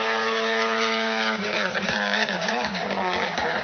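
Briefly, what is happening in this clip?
Ford Fiesta rally car's turbocharged engine held at high, steady revs at speed.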